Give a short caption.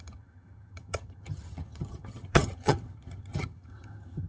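Cardboard packaging being handled and worked at to free a taped-in item: irregular scrapes, taps and rustles.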